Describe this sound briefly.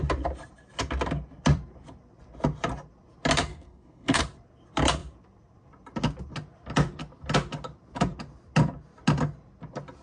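Lever switches on a Precision Tube Master Series 10-12 vacuum tube tester clicking as they are flipped one after another. A few spaced clicks come first.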